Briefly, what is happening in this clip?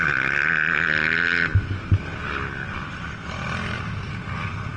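Honda CRF250R's single-cylinder four-stroke dirt bike engine being ridden.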